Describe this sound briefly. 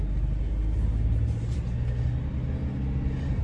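Steady low rumble of a van, heard from inside its cab.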